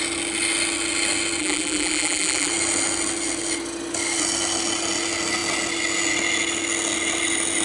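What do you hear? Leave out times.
Bandsaw with a 1/4-inch blade running and cutting along a tight curve in a wooden board: a steady motor hum under continuous sawing noise.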